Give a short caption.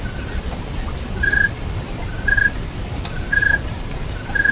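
Rhythmic animal chirping.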